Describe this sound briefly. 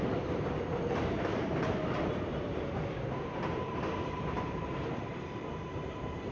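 An R188 subway train on the elevated 7 line pulling alongside the platform.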